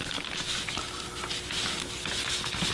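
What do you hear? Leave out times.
A few light ticks of a brush on paper.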